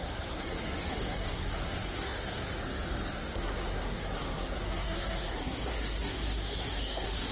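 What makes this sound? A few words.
background rumble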